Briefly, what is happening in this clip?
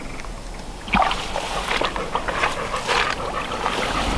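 Chocolate Labrador retriever panting in quick, even breaths.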